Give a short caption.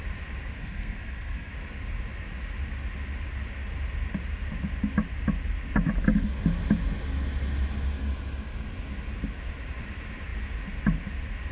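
Steady low rumble of a cruise ship under way at sea, heard from its stern balcony.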